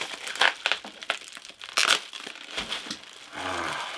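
Packaging crinkling and rustling as a shipped book is unwrapped by hand, with irregular sharp crackles.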